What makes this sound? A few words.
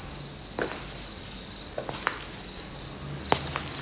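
cricket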